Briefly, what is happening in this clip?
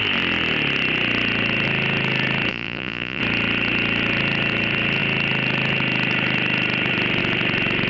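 OS 70 Surpass four-stroke glow engine on a model plane running steadily on the ground.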